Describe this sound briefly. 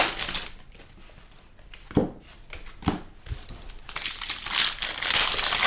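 Foil wrappers of Panini Prizm basketball card packs crinkling and tearing as they are handled and ripped open, in two stretches of rustling with a few light clicks between them.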